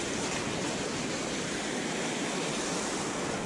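Ocean surf breaking and washing up the beach: a steady rushing noise that swells a little after the start.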